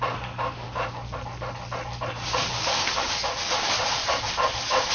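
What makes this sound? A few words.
dog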